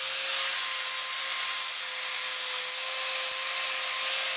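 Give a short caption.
Corded angle grinder with a green flap disc running steadily and grinding the steel face of a knife blade: a high, steady motor whine over the harsh rasp of the disc on metal. The whine sags slightly in pitch at times as the disc is pressed harder into the blade.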